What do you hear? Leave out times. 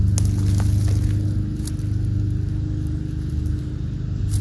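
Hands pulling sweet potato vines and roots out of a container of potting soil: leaves and stems rustling, with scattered crackles and ticks as roots and clumps of soil break loose, over a steady low hum.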